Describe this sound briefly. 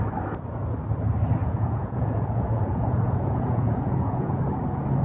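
Loud steady rumble and hiss with a low hum, played back as an EVP recording in which the investigators hear the words "I did".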